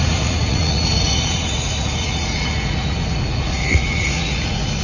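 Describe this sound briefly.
Table saw running smoothly with a steady motor hum.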